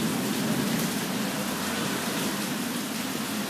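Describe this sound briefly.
Heavy rain pouring down steadily.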